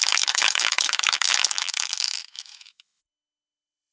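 Graffiti spray-paint can being shaken fast, its metal mixing ball rattling inside in a dense run of clicks that stops about two and a half seconds in.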